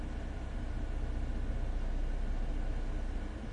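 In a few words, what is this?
car interior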